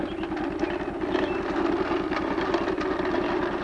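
Plastic toy bubble lawn mower rattling and clicking quickly as it is pushed over a concrete driveway, over a steady hum.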